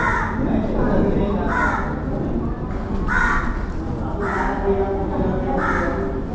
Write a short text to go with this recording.
Serene atmopshere in the temple of Babulnath, disturbed only by a crow.